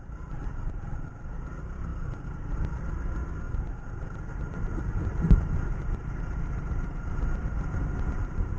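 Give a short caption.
TVS Sport motorcycle's single-cylinder engine running as the bike is ridden, under a steady low rumble of wind and road noise.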